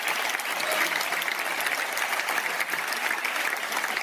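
Applause from a large crowd in a hall: many hands clapping at once, dense and steady.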